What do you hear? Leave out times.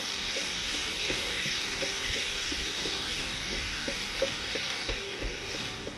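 Aerosol can of Motul chain lube spraying onto a motorcycle drive chain in a steady hiss, with faint regular ticking beneath.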